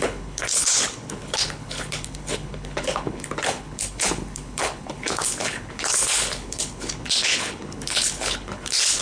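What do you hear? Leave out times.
Large slime being squeezed and kneaded by hand.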